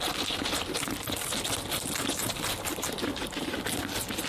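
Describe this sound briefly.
Guinea pigs biting into and chewing watermelon flesh: a dense, irregular run of small wet crunching clicks.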